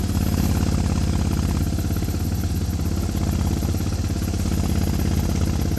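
2003 Suzuki Intruder 1400's V-twin with Vance & Hines Classic II exhaust pipes, running steadily on the move with a low, even exhaust pulse.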